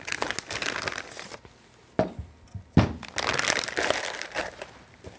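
Clear plastic packaging bag crinkling as it is pulled off a small audio interface. About two and a half seconds in there is a sharp knock as the unit is set down on the table, then more crinkling as the bag is crumpled and pushed into the box.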